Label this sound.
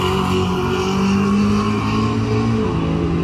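drag car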